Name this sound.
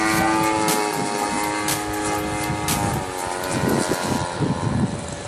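model airplane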